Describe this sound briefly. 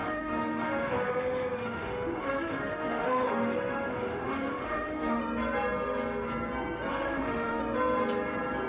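A ring of eight Taylor tower bells, cast in 1898 and 1901, rung full circle by ropes in change ringing. The strokes follow one another in an even, unbroken stream of overlapping ringing tones.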